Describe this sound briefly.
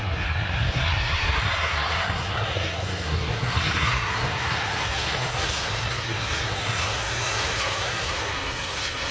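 A Boeing 737-800 airliner's twin CFM56-7B jet engines, loud while it rolls past on the runway.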